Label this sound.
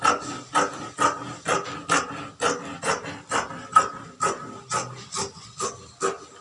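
chalk on fabric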